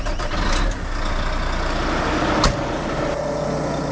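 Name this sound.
engine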